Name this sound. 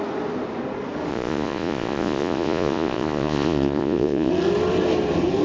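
race truck engine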